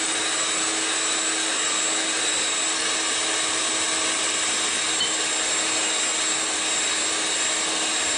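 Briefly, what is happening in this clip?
Electric hand mixer running steadily at one speed, its beaters whisking egg-and-sugar sponge batter in a glass bowl as flour is added: an even motor whine.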